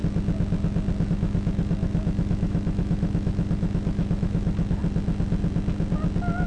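A steady low mechanical hum that pulses evenly about six times a second.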